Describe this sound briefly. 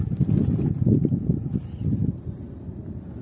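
Car cabin noise from inside a moving car.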